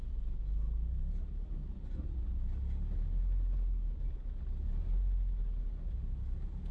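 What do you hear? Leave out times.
Off-road 4x4 vehicle's engine running, a steady low rumble.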